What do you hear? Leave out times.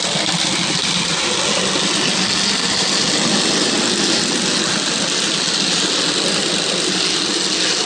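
H0-scale model diesel locomotive and tank wagons running past on model railway track: a steady motor hum with the wheels clicking and rattling over the track.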